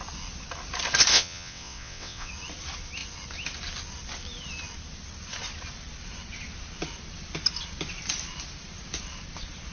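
Outdoor swamp-side ambience with scattered small bird chirps and faint clicks. A short, loud burst of noise comes about a second in.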